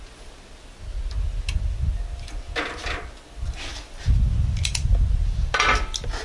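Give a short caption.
Excess screen mesh being worked off the edge of an aluminum window-screen frame: a few short scraping, rustling strokes with light clicks, over a low rumble.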